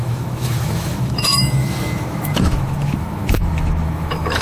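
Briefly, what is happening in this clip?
Socket ratchet with a 22 mm deep socket and extension turning the nut off the lower shock mounting bolt, while a 19 mm wrench holds the bolt head. It comes as bursts of ratcheting.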